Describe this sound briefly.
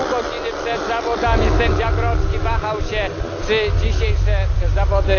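Speedway motorcycles racing, their 500 cc single-cylinder methanol engines rising and falling in pitch, mixed with a man's voice. A heavy low rumble comes and goes in long stretches.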